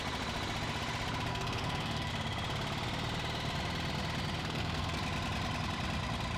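5.9 Cummins 12-valve inline-six diesel running steadily just after catching, a fast, even diesel clatter that sounds like a tractor, with a faint steady whine above it.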